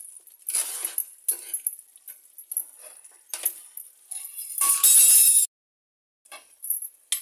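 Metal spatula stirring thick keema masala in a frying pan, scraping and clinking against the pan, with a louder stretch of scraping about four and a half seconds in and a few sharp clinks near the end.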